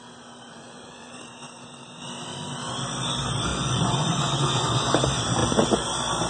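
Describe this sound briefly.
Brass HO-scale model locomotive with a 24-volt motor running along the track, mostly gear noise.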